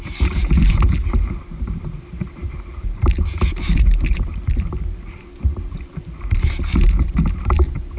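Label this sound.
water splashing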